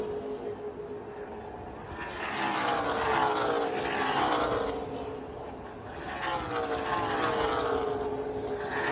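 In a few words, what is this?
race car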